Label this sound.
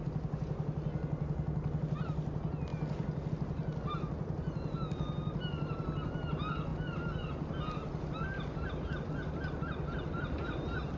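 engine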